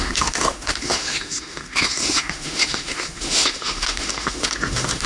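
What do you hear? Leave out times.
Cats eating wet cat food at close range: a dense run of chewing, smacking and lapping clicks.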